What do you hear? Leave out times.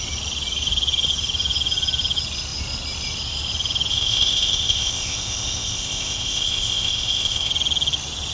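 Insects calling.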